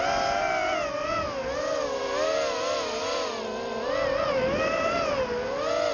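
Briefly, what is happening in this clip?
Racing quadcopter's brushless motors and propellers whining as it flies the course, the pitch swinging up and down constantly with the throttle.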